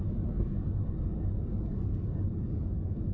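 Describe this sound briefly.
Jet airliner's engines at takeoff power, heard from inside the cabin over the wing, with a loud, steady, deep rumble from the takeoff roll down the runway.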